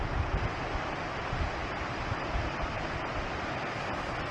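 Steady rush of a shallow creek flowing over rocks, with some low wind rumble on the microphone.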